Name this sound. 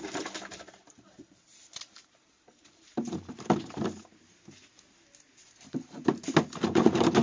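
vegetable handling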